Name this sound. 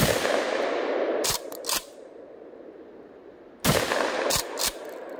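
shotgun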